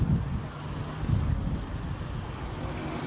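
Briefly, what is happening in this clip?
Classic cars driving slowly past at low speed one after another, their engines running, with wind buffeting the microphone.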